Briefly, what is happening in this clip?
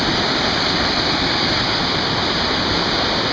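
Whitewater rapids rushing steadily down a concrete artificial slalom channel, an even, unbroken roar of turbulent water.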